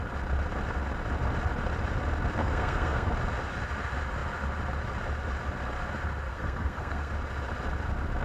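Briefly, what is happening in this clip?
1999 BMW F650's single-cylinder engine running steadily as the motorcycle rides along, a strong low drone mixed with wind noise on the microphone.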